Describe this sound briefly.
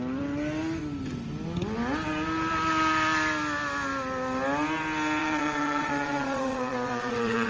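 Motorcycle engine revving hard and held high, its pitch swinging up and down and dropping sharply several times before climbing back.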